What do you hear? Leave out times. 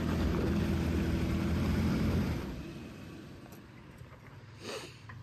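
Toyota 4Runner engine revving and labouring in several stretches as the truck crawls over icy rock ledges, pitch rising and falling with the throttle.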